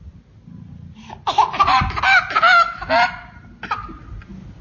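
A baby squealing: a quick run of short, high-pitched shrieks that rise and fall, starting about one and a half seconds in and lasting about two seconds, with one faint squeal after.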